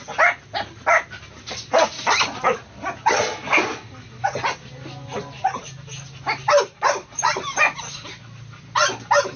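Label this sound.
dog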